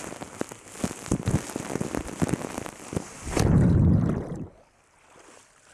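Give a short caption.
Water rushing and spraying over a phone's microphone during a ride down a steep water slide, crackling with drops.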